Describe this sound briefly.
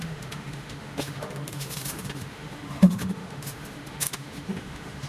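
Large knife cutting and handling slabs of ocean sunfish flesh on a wet wooden board: scattered taps and knocks of blade and meat on the board.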